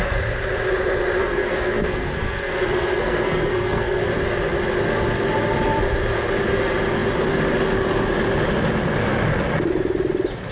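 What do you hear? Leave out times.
Dualtron Mini electric scooter's 1450 W hub motor whining steadily at cruising speed, over tyre rumble on asphalt and wind on the microphone.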